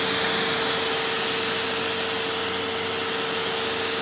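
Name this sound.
vacuum cleaner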